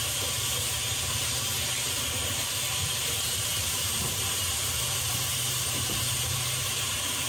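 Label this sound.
faucet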